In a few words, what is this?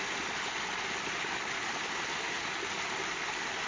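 waterfall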